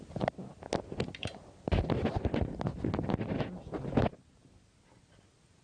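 Objects being handled and clattering right at the microphone: scattered knocks, then a dense run of rattles and bumps from about two seconds in that stops suddenly a little after four seconds.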